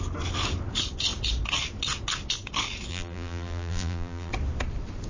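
Plastic spatula scraping and scooping glitter gel eyeshadow out of its compact pan, a run of quick scrapes and clicks over the first three seconds, then softer scraping. A sharp plastic click near the end as the compact's clear lid is snapped shut.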